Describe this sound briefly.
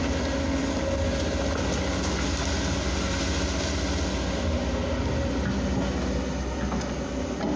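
Tracked excavator's diesel engine running steadily, with scattered clanks and knocks as the bucket works soil, stones and tree debris.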